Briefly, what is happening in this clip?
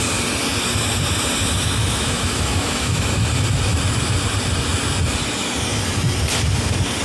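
Bench-mounted glassworking torch burning with a steady hiss while a borosilicate glass sculpture is heated in its flame, with a low, uneven rumble under the hiss.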